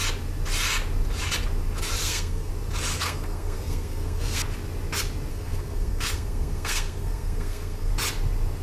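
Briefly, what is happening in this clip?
A hand-forged knife with a 1075 carbon-steel edge slicing through a sheet of paper in a paper-cutting sharpness test. About twenty short, irregularly spaced slicing strokes, each a brief hiss, over a steady low hum.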